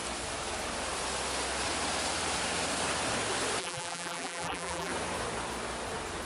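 Loud, steady rush of water from a mountain stream splashing over rocks. It cuts off suddenly near the end.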